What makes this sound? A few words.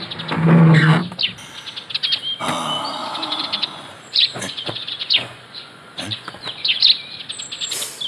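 cricket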